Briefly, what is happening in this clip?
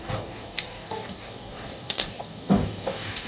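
A knife chopping through a whole raw lobster on a cutting board: irregular sharp knocks and cracks of the blade going through shell.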